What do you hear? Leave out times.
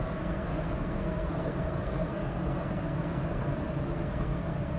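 Running noise heard inside a rubber-tyred Sapporo Municipal Subway Tōhō Line 9000-series car (no. 9110) as the train travels between stations. It is a steady rumble with a low hum and a fainter, higher steady whine running through it.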